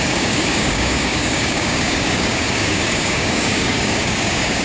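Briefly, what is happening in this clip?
A waterfall in high flow, white water pouring over a rock ledge with a loud, steady rush.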